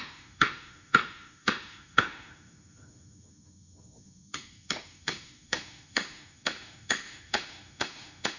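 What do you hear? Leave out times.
Sledgehammer or axe poll striking a felling wedge driven into the cut at the base of a dead tree.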